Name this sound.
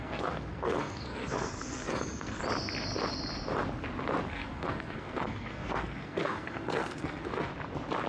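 footsteps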